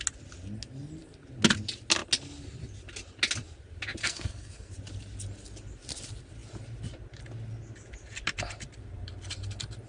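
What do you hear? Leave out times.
A brush dabbing and scrubbing weathering powder onto a plastic model tank: a stream of small irregular clicks and taps, with a few sharper knocks. A low steady hum runs underneath.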